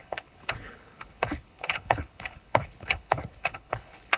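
Fingers handling the plastic front and hard-drive bay of a car's MMCS head unit: a quick, irregular run of small clicks and taps.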